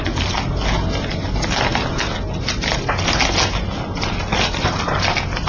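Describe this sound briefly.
A white plastic shipping mailer handled and opened by hand: continuous crinkling and rustling with scattered small clicks and crackles.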